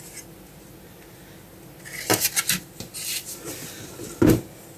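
Small plastic plant pots and a plastic storage box being handled: light rustling of leaves and plastic with small clicks, then one sharp knock about four and a half seconds in.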